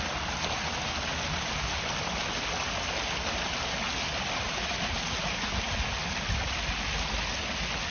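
Water running steadily down a narrow stone-lined channel: an even rushing with no breaks.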